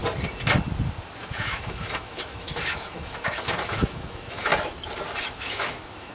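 A hand tool working at an old navigation-light socket on the boat deck: a run of short scrapes and rattles, with a single knock about four seconds in.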